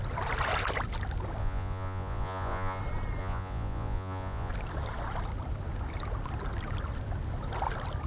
thiessow: strand - the city, the country & me: beach
sloshing waves over pebbles
the city, the country & me: march 6, 2013
6 March 2013, ~15:00